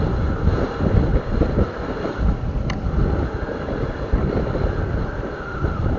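Wind buffeting the microphone: a loud, gusting low rumble that rises and falls unevenly, as from a camera carried on a moving bicycle.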